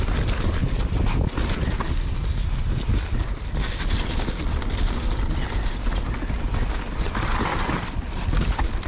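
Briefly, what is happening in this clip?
Wind rushing over an action camera's microphone as a YT mountain bike descends a dirt trail at speed, with tyre noise and a steady clatter of knocks and rattles from the bike over rough ground.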